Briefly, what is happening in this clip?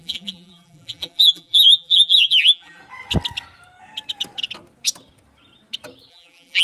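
Silver-eared mesia (pancawarna) singing in repeated bouts of short, quick whistled phrases.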